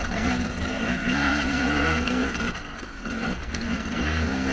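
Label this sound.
dirt bike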